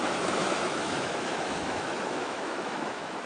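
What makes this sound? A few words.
sea waves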